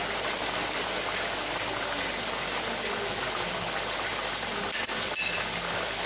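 Coconut-gravy fish curry bubbling steadily at the boil in a pot, with a few short sharp clicks of a spoon against the pot about four and a half seconds in and near the end.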